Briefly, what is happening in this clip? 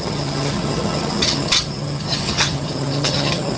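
Woven plastic sack being picked and torn open by hand.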